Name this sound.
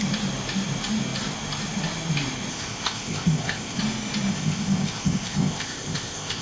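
paintbrush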